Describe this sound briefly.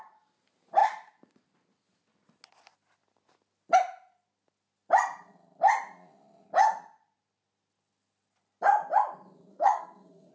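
Cairn terrier barking: about ten short, sharp barks in clusters of two or three.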